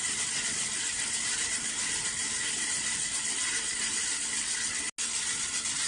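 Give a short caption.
Small hand-cranked blower whirring steadily as it is turned, forcing air into the fire that heats a bandsaw blade joint for brazing, with the rush of the blown flame.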